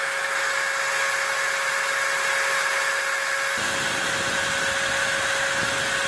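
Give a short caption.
Router spindle of a home-built CNC mill running steadily with a constant whine while it cuts foam, together with the rushing of a dust-collection vacuum drawing through its hose.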